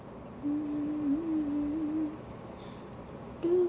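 A young woman humming a short, slightly wavering low note with her mouth closed for about a second and a half, then a second, shorter hum near the end.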